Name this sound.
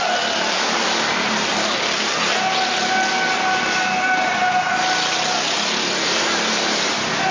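motorcycle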